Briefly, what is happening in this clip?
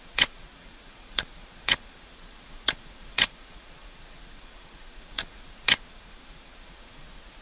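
Computer mouse clicks.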